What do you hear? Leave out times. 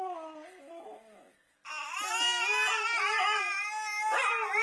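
A dog howling.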